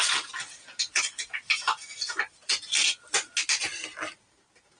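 Small plastic Mini Brands miniatures clicking and tapping as they are handled and set down on a tabletop: a run of irregular sharp clicks that stops about four seconds in.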